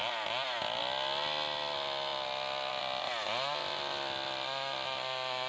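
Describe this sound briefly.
Stihl MS 250 two-stroke chainsaw running at full throttle while cutting into a log, its pitch dipping and recovering as the chain bites.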